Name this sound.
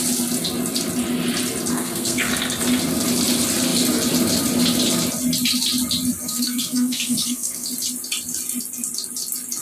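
running tap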